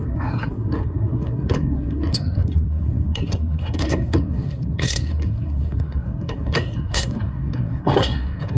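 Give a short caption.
Steel cultivator tines and mounting hardware clinking and knocking against a Hoss double wheel hoe's metal frame as they are bolted on with hand tools.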